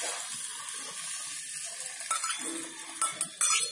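Cerelac mixture poured into hot ghee in a small non-stick pan, sizzling. From about two seconds in, a spoon knocks repeatedly against the container being emptied, a string of short ringing clinks.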